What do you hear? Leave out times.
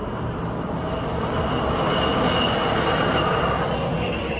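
Hi-rail pickup truck running along the railway track, its rail guide wheels on the steel rails.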